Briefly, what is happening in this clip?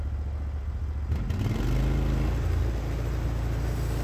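Norwood HD36v2 portable bandsaw mill's gas engine starts and idles with a low rumble.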